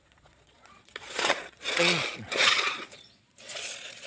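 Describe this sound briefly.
Cardboard box and a plastic pouch being handled and torn open: rustling, crinkling and tearing in several bursts with short pauses between them.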